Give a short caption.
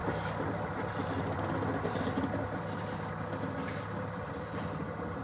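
NZR Tr-class diesel shunting locomotive running as it moves slowly along the track, with a steady engine note.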